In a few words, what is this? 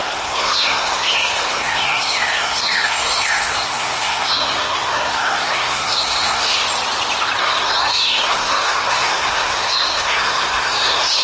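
bird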